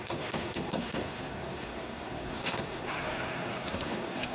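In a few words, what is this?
typewriter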